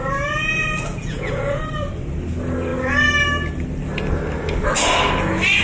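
A cat meowing three times in drawn-out calls, followed near the end by two short, louder bursts of noise.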